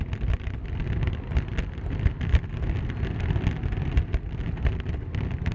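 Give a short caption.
Aerial fireworks finale barrage: many shells bursting in quick, overlapping succession, sharp cracks and bangs over a constant low booming.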